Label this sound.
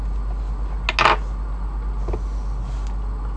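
hum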